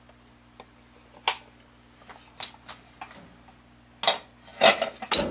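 Rheem RGDA gas furnace burners lighting off a glowing hot surface igniter: a few light ticks, then loud clunks about four and four and a half seconds in and a low rumble as the gas catches, followed by the steady rush of the burner flames.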